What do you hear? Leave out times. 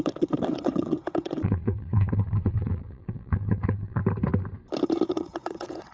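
Small coloured balls rolling and rattling down a plastic rain-gutter marble run and through its pipes.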